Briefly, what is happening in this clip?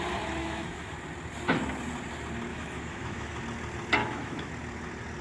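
Volvo EW145B wheeled excavator's diesel engine running steadily while the boom and arm are worked through test operations, with several sharp knocks scattered through.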